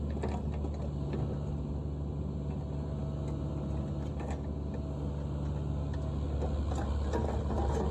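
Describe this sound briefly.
Cat 305 E2 mini excavator's diesel engine running steadily as it grades.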